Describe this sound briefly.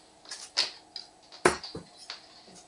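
Darts striking a dartboard.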